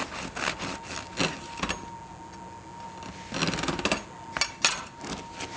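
Bread knife sawing through the crust and crumb of a whole wheat loaf in short back-and-forth strokes, about two or three a second, then a pause. Near the end come a few more rasping strokes and a couple of sharp knocks.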